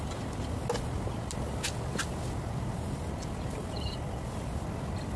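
Four short, sharp clicks between about one and two and a half seconds in, the first the loudest: the hinged lid of a plastic fiber distribution box being shut and latched. Under them a steady low background rumble.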